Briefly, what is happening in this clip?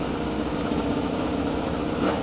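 A racing motorcycle passes on the main straight, its engine note falling as it goes by.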